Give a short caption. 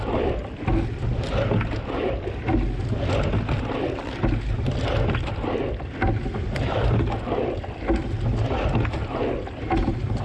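Water slapping and sloshing against the hull of a single racing scull under way, with the oar blades splashing in and out of the water, over a steady low rumble. Heard close to the waterline.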